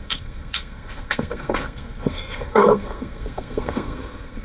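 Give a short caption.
Sharp clicks and light metallic clinks of small metal parts and tools being handled on a workbench.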